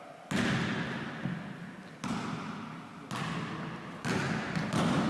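Basketball being dribbled on a gym floor: single bounces, each ringing in the hall, first slow and more than a second apart, then coming steadily quicker toward the end.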